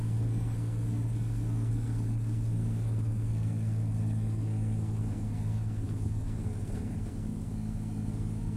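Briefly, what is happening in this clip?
Diesel engine of a Marcopolo Senior Midi bus running steadily while the bus is under way, heard from inside the passenger cabin as a loud, even drone.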